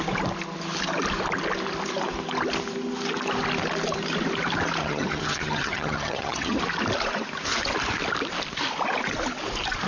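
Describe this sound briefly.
Packraft paddling: a double-bladed paddle dipping into calm river water, with irregular splashes and drips from the blades.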